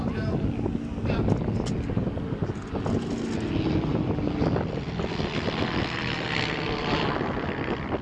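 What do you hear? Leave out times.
Two Van's RV-7 light aircraft flying aerobatics overhead, their piston engines and propellers droning steadily, the pitch rising and falling as they manoeuvre.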